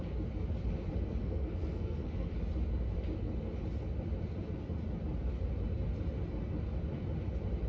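Steady low rumble of a moving Metra diesel-hauled commuter train, heard from inside a passenger car.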